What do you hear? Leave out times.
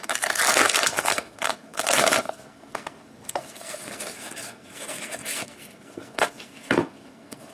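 Magic: The Gathering Return to Ravnica booster pack wrapper being torn open.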